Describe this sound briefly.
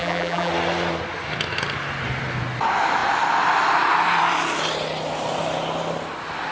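A succession of road cars driving past at speed through a fast corner on a race track, each engine rising and falling in pitch as the car comes by and goes away, over tyre and road noise.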